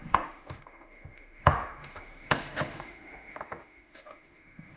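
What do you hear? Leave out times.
Knife chopping salad vegetables on a cutting board.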